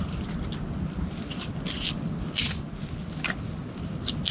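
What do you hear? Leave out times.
Camping gear being handled by hand: soft rustles and light knocks.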